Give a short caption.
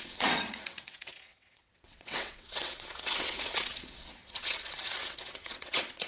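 Crinkling and tearing of thin plastic wrappers being peeled off pieces of soft modelling clay, in several bouts with quiet gaps between.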